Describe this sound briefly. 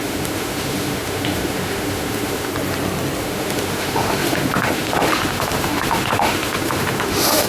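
Hot oil sizzling and bubbling as a freshly dropped batch of pakoda (gram-flour fritters) deep-fries in a kadai.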